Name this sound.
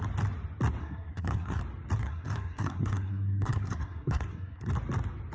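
basketball dribbling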